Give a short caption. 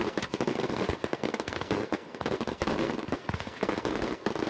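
Maltese daytime 'beraq' aerial fireworks.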